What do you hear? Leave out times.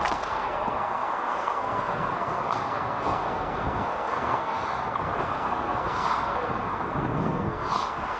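Ice hockey play heard from on the ice: a steady rink noise with a few sharp stick-and-puck clacks and several brief skate-blade scrapes on the ice.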